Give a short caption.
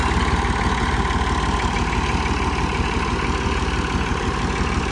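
Massey Ferguson diesel tractor engines idling steadily.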